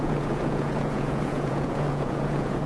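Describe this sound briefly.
Wind buffeting a camera mounted on the roof of a moving car, a steady rushing noise over a constant low hum of the car and road.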